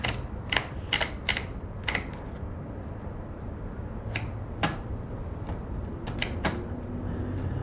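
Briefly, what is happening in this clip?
An old Underwood manual typewriter.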